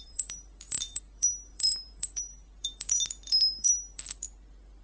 After 12 years it was time to contribute to this wonderful website. Some recordings of my mother's wind chimes.
They are wooden, metal, or glass and i recorded them with a sm7b, focusrite preamp. unedited and unprocessed, though trimmed.
I'll try to record them all.